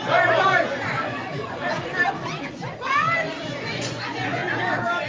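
Crowd chatter: several people talking at once around a gaming table, with no single voice clear enough to make out.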